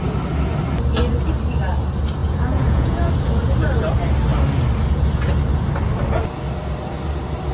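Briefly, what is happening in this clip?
Steady low rumble of a Hankyu train running, heard from inside the passenger car.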